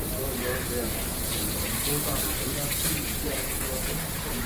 竹圍市場, Tamsui Dist., New Taipei City - Traditional markets
New Taipei City, Taiwan